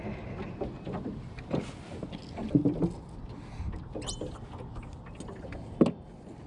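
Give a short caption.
Handling noises in a small boat: scattered knocks, scrapes and rustles as a landing net holding a largemouth bass is brought aboard and worked on the boat floor.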